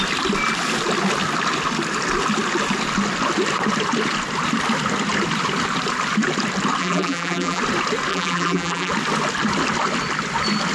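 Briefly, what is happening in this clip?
Small creek running with a steady, even trickle.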